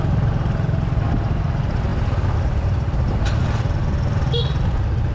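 A road vehicle's engine running steadily with a low rumble, heard close up.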